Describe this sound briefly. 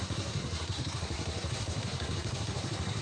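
Honda Cub-type motorcycle's small single-cylinder four-stroke engine idling steadily while its carburetor is adjusted for an even idle.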